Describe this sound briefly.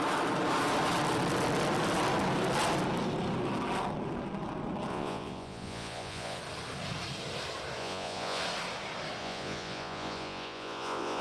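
Military jet aircraft flying a display pass overhead, its engine noise loud throughout.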